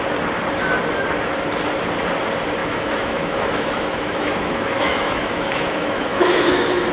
Brussels, Midi Station, screaming escalator.
Une prise de son en souterrain, à Bruxelles, sortie de métro Gare du Midi, prendre lescalator qui va vers lAvenue Fonsny, il émet de bien belles stridences.
Saint-Gilles, Belgium